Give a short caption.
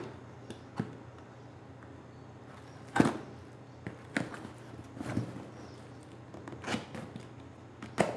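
Handling noises from opening a parcel: a few clicks and knocks as tools are set down.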